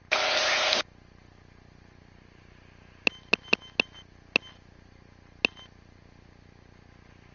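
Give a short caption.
Aircraft radio over a quiet intercom hiss.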